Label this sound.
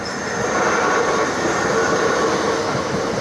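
train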